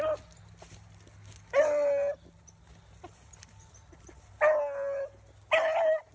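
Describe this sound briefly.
Beagles baying on a rabbit's track as they work out a check: three quick short barks.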